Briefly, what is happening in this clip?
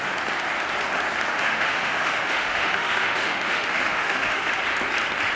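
Audience applauding.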